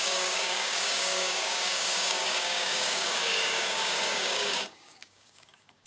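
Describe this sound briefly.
Cordless drill driver running a drill-and-tap bit into acrylic sheet, cutting an M5 thread lubricated with WD-40.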